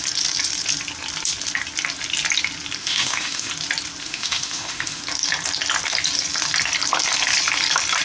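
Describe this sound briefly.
Chicken wings frying in hot oil in a frying pan: a steady sizzle full of small crackling pops.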